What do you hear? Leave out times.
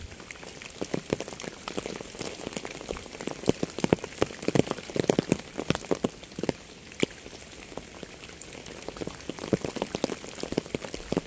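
Steady rainfall, with many individual drops tapping sharply on a surface over a continuous hiss of rain.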